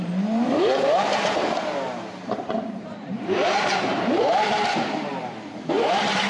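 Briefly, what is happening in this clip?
Lamborghini Aventador's V12 engine revved repeatedly in sharp blips, the pitch rising quickly and dropping back each time, settling to a steady idle between revs.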